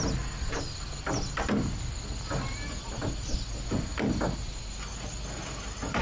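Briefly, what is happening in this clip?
Bamboo slats knocking and clattering against a wooden railing frame as they are slotted in by hand.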